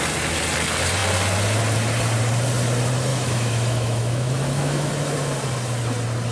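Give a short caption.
Ford Bronco engine running under load as the truck drives off through a muddy trail, its tyres spinning and slinging mud.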